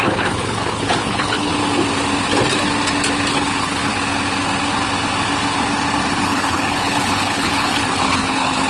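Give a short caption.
L&T-Komatsu crawler excavator's diesel engine running steadily with a hydraulic whine, broken by short clatters of soil as the bucket digs and dumps into the trolley.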